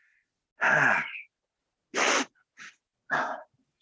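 A person breathing out hard three times, about a second apart. The first is the longest, with a low falling groan in it. The other two are short and sharp.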